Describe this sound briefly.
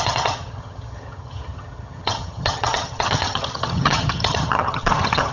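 Paintball markers firing: a few single pops.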